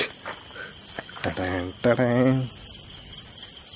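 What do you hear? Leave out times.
Steady, high-pitched chirring of insects.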